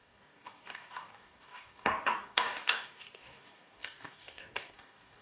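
Hands handling a small plastic product box and its paper contents: scattered light clicks, taps and rustles, busiest around the middle.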